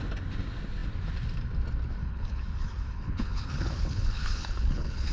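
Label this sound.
sea water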